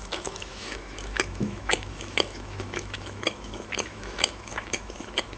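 Chewing a bite of pizza with the mouth closed: irregular crisp crunches and clicks, two or three a second.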